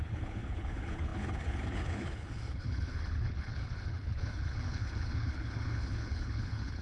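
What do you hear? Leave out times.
Yamaha Ténéré adventure motorcycle riding at steady road speed: engine drone with wind rushing over the microphone.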